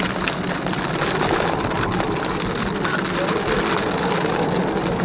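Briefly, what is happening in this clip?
Jeep Wrangler JKU driving over a rocky trail in rain, its engine running under a steady hiss of rain and tyre noise.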